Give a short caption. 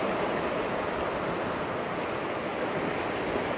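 Steady wash of sea surf on a rocky shore, growing slightly quieter.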